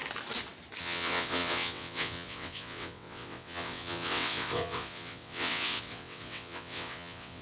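Paper sack rustling and crinkling as it is handled and shifted, in a run of irregular swells.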